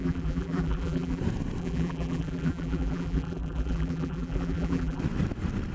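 Kawasaki Versys parallel-twin motorcycle cruising steadily at road speed: engine drone mixed with wind rush on the helmet camera's microphone.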